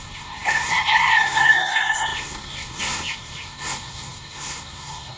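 A game fowl rooster crowing once, about half a second in: one long call of nearly two seconds that rises at the start and then holds steady.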